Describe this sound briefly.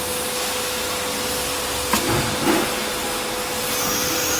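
Mingmei LCJG3-CNC-6000 aluminium-profile CNC machining center running as it machines an aluminium profile.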